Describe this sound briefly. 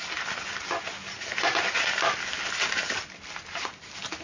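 Nylon drawstring pouch rustling and a clear plastic bag crinkling as they are handled and opened, in short irregular rustles.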